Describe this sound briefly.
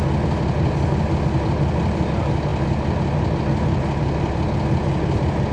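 Cabin sound of a 2011 NABI 40-SFW transit bus with its Cummins ISL9 diesel engine running steadily.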